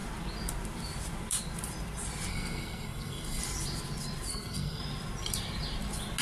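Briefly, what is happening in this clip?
Small metal clicks and taps from the parts of a Saffa 10 pocket lighter being handled and worked by hand, scattered and irregular.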